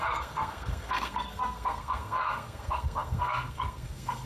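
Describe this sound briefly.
Chickens clucking in a steady run of short, repeated notes.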